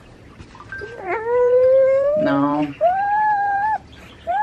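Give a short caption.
A six-month-old baby crying in protest at her food.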